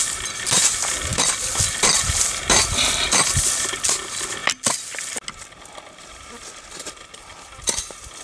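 A long-handled shovel digging into dry, sandy soil: gritty scraping strokes in quick succession, about two or three a second, stopping about five seconds in. After that only a few faint ticks.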